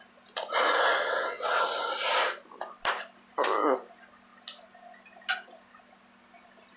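Body and breath noises of a person signing: a breathy rush for about two seconds, a sharp slap of hands meeting about two and a half seconds in, then a short throaty sound and a few faint ticks, over a faint steady electrical hum.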